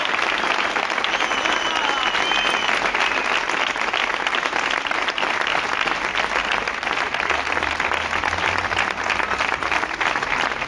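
A crowd of about a hundred people applauding steadily, with some voices calling out in the first few seconds.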